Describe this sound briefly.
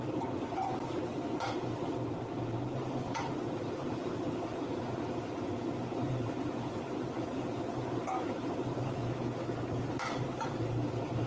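A metal utensil stirring food in a stainless steel pot, clinking sharply against the pot at irregular moments.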